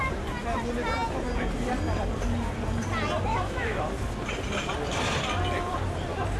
Vorstadt, Kiel, Deutschland - Christmas market 2016
Christmas Market 2016, pedestrian zone of Kiel, Germany
Zoom H6 Recorder X/Y capsule
Kiel, Germany, 17 December 2016